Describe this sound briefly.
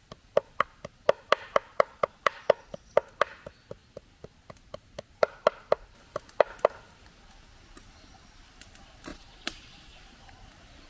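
Knife chopping on a wooden cutting board.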